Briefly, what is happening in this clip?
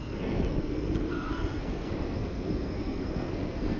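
Honda Fireblade 900 inline-four motorcycle cruising at road speed: a steady low rush of engine and wind noise buffeting the microphone.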